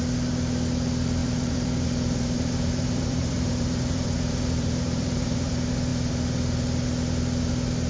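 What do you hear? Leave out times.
Piston engine and propeller of a light single-engine plane running at a steady cruise drone, heard inside the cabin, with a constant low hum and a steady tone that never change.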